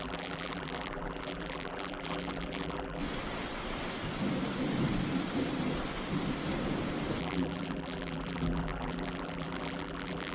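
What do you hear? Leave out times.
Heavy rain falling steadily with thunder rumbling in the background.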